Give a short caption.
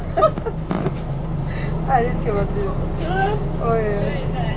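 City bus engine idling with a steady low hum, heard from inside the passenger cabin while the bus stands still, with faint voices and a few brief knocks over it.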